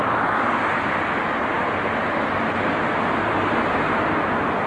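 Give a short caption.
Munich trams running past on the adjacent track, their wheel and motor noise over a steady rush of road traffic.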